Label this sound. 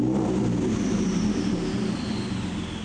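truck engine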